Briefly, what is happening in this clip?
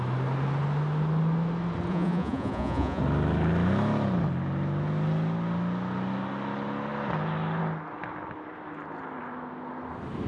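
Porsche 991 GT2 RS twin-turbo flat-six accelerating hard: engine pitch climbs through the gears, dropping back at each upshift. Several separate runs follow one another.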